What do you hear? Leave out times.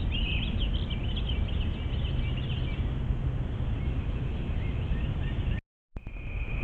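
Outdoor yard ambience.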